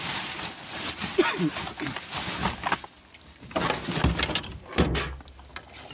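Plastic bin bags and wrapping rustling and crinkling as items are dug through in a bin, with clinks and knocks of the goods inside and a few dull thumps near the end.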